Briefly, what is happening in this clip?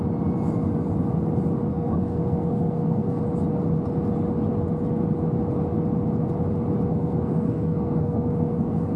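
Cabin noise of an Airbus A320-214 on approach, heard from inside the cabin: a steady rush of airflow and CFM56 engine noise with one constant hum tone running under it.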